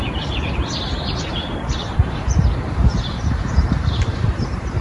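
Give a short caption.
Small birds chirping and calling repeatedly, over a steady low rumble of street traffic.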